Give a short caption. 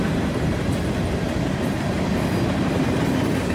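Freight cars rolling past on a curve: a steady rumble of steel wheels on rail.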